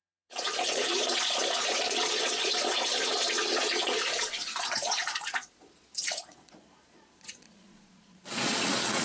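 Water running for about five seconds, then two brief splashes. Near the end a shower spray starts, with a voice over it.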